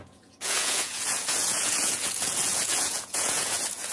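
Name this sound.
plastic bag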